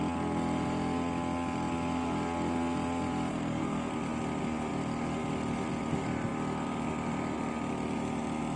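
Homemade boat outboard built from a grass-cutter engine and a grinder gear head, running steadily under way with a small wooden boat. Its pitch dips slightly about three and a half seconds in, then holds.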